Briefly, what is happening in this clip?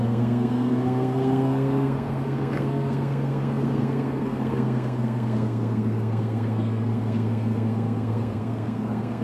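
Car engine droning steadily under cruising load, heard from inside the cabin over tyre and road noise.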